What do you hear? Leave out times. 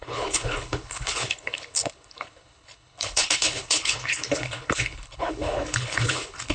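Hands stretching, squeezing and kneading a large crunchy slime packed with foam beads: wet squishing and crunching in irregular bursts, with brief pauses between handfuls.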